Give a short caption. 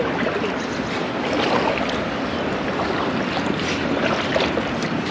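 Shallow river water running over a rocky riffle: a steady rushing.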